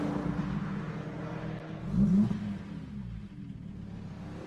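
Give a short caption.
Car engine revving hard in repeated blips.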